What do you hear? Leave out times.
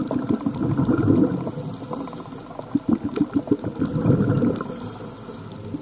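A diver breathing through a scuba regulator underwater.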